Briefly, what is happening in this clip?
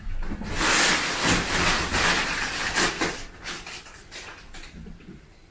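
A cat scrambling on and into a fabric play tunnel, the tunnel's material rustling and crinkling in a run of scratchy bursts.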